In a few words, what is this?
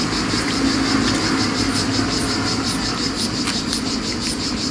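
insects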